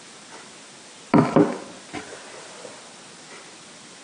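Two sharp knocks a quarter second apart, about one and a half seconds in, then a faint click: a glass beer chalice being set down on a hard surface.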